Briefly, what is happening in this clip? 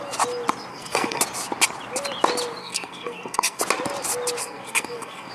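Tennis rally on a hard court: sharp pops of racket strings striking the ball.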